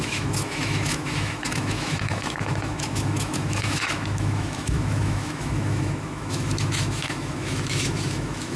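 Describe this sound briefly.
Fabric scissors cutting lining fabric along a pinned paper pattern: a run of short, crisp snips at an irregular pace.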